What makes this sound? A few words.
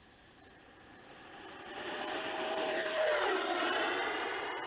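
RC jet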